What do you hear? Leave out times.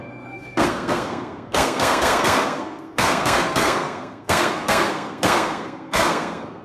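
Handgun fired in quick pairs and rapid strings of shots, about twenty in all, each shot ringing out with a long echo off the walls of an indoor range.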